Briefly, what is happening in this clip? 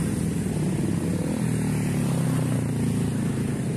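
Motorcycle engines running and passing on a road.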